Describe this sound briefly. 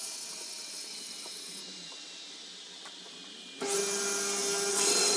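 Table saw running, its blade cutting a wooden blank that a drill spins above it, turning it round into a dowel.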